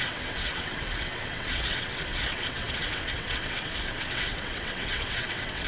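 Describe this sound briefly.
Underwater camera being towed through the water on a fishing line.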